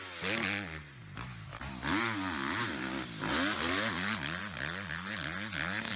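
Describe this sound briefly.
A motocross dirt bike's engine revved hard again and again, its pitch climbing and falling as the rider accelerates, shifts and backs off through the corners.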